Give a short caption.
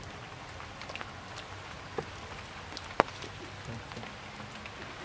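Rain falling on tree leaves: a steady hiss of rain, with occasional sharp strikes of single heavy drops.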